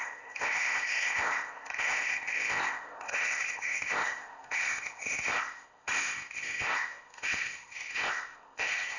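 Homemade automatic sharpener grinding a sawmill band-saw blade: the grinding wheel rasps against a tooth about once a second, with short breaks between strokes as the blade is moved on to the next tooth.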